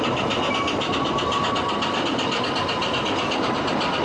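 Ffestiniog Railway narrow-gauge steam train running, heard from inside a passenger carriage: a fast, even clatter of wheels and running gear on the rails, with a faint steady whine over it.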